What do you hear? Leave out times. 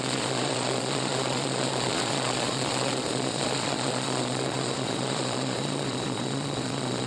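Hexacopter drone's six electric motors and propellers buzzing steadily in flight, heard from the onboard camera.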